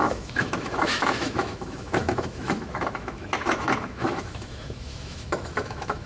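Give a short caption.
Irregular small clicks, knocks and rattles of hands working a bulb socket into a car's taillight housing from inside the trunk.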